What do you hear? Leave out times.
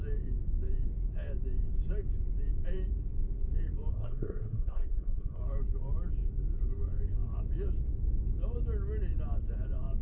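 Indistinct talking over the steady low rumble of a moving vehicle.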